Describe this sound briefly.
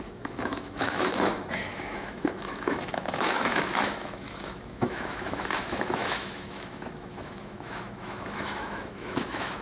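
Plastic shrink-wrap being slit with a knife and torn off a cardboard box, crinkling and rustling in irregular spurts, with a couple of sharp knocks.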